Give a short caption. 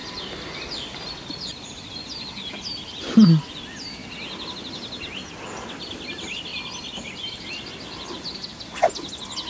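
Songbirds chirping and trilling, many short calls and fast repeated trills overlapping throughout.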